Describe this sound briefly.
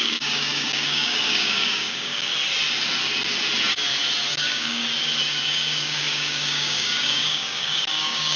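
Angle grinder with a thin cut-off disc cutting through a steel barrel, a steady high screech of disc on metal over the motor's whine.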